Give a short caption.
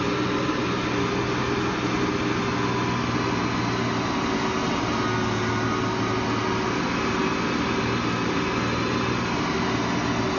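Versa Bagger ID 912 silage bagger running steadily as it packs chopped corn silage into a silage bag, a dense machine drone with steady tones over a hiss.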